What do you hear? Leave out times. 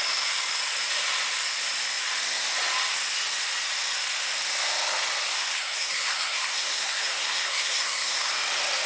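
Electric demolition hammer with a wide tile chisel hammering continuously, breaking ceramic floor tiles off a concrete floor.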